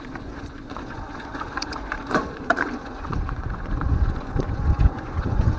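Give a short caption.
Mountain bike riding over a rough dirt and grass trail: continuous rumble of the tyres on the ground, with frequent clicks and rattles from the bike and its handlebar fittings, and wind buffeting the microphone.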